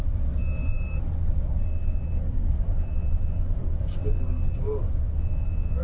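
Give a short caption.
Steady low rumble of engine and tyre noise heard inside a car cabin while it drives along at road speed.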